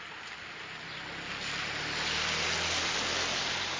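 A small hatchback car driving past close by on a wet road: the tyres hiss on the wet asphalt over a low engine hum, swelling to loudest about two to three seconds in as it passes.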